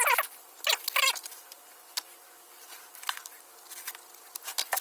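A few short high squeaks in the first second or so, then scattered light clicks and taps of small metal parts as a Mikuni carburettor is put back together by hand.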